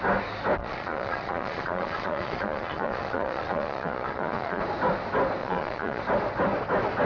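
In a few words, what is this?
steam locomotive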